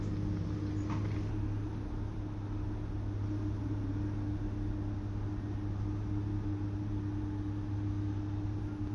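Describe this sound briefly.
Diesel engine of an L&T-Komatsu hydraulic excavator running steadily under load as it digs and swings soil into a dump truck, a constant humming drone.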